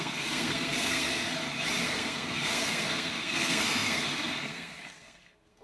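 Corded electric drill running under load with a cobalt bit cutting into the truck's heavy steel frame. It runs for about five seconds with a wavering squeal from the bit, then winds down and stops, leaving a few faint clicks.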